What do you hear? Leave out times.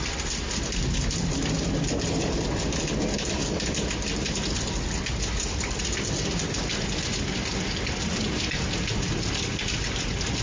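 Steady heavy rain, a dense wash of many small drop hits, during a summer thunderstorm.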